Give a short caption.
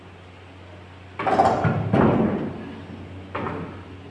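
Knocks and thumps of a double-door refrigerator being shifted into place on a tiled floor.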